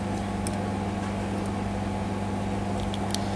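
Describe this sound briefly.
Steady low electrical hum, with a few faint clicks as small phone parts are handled.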